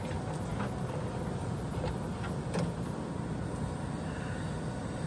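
JCB backhoe loader at work, its diesel engine running steadily, with a few scattered knocks as the digger arm works the rocky ground.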